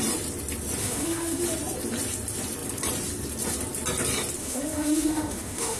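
Vermicelli frying in hot refined oil in a steel kadhai, sizzling steadily while a metal ladle stirs and scrapes it around the pan, with a few sharper scrapes about three and four seconds in. The sevai is being roasted until golden.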